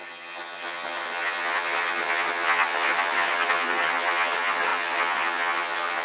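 Large crowd applauding, swelling about half a second in and easing off slightly near the end.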